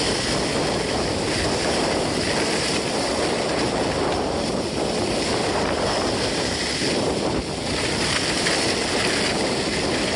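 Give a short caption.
Steady rush of wind buffeting the phone's microphone, mixed with the hiss and scrape of ski-bike skis over hard-packed snow during a downhill run.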